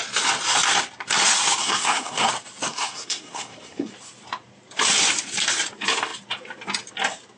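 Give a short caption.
Paper being cut by a freshly sharpened ZDP189-steel chef's knife in a paper-slicing sharpness test.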